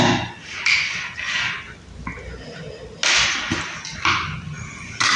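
Sheathed knife being handled and set down on a wooden tabletop: about five separate sharp taps and clicks of the knife and its hard sheath, each fading quickly.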